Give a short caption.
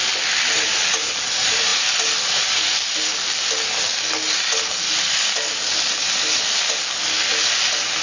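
Sliced potatoes sizzling steadily as they fry in oil in a wok, stirred and turned with a flat metal spatula that scrapes and clicks against the pan throughout.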